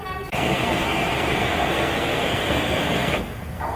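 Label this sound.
gas torch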